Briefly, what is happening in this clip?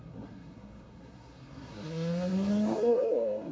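Two cars accelerating hard past one after the other, each engine rising in pitch as it revs up.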